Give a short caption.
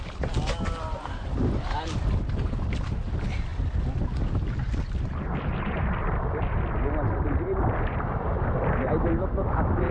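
Wind buffeting the microphone over shallow sea water, a steady low rumble, with people talking in the background.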